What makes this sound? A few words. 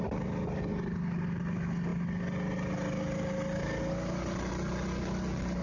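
car engine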